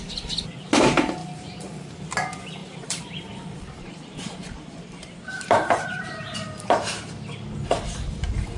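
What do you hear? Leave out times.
Intermittent kitchen clatter of pots and utensils: scattered sharp knocks and clinks.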